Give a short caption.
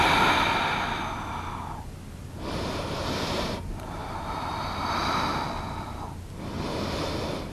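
A person breathing slowly and deeply.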